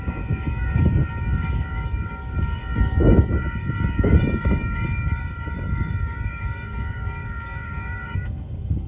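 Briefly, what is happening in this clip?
Railroad grade-crossing warning bell ringing steadily.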